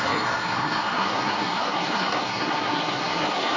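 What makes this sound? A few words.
chainsaw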